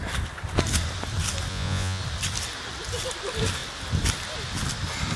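Footsteps of racers approaching on a gravel forest track, with a few irregular sharp crunches and clicks, over a steady low rumble on the microphone and faint distant voices.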